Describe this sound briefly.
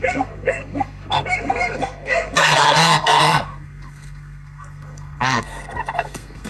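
Domestic geese honking in short calls scattered throughout.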